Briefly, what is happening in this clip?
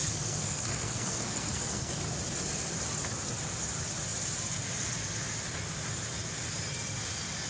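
Steady background rumble and hiss of a large indoor shopping mall, with no distinct events standing out.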